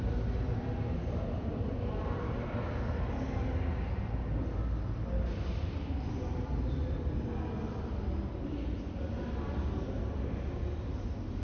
Archaeology Museum entry hall Athens, Greece - beeps in the reverberant hall